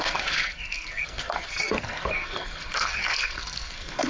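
Stand-up paddleboard paddle strokes: the blade dipping and pulling through the sea with soft splashes and trickling water, about one stroke every second.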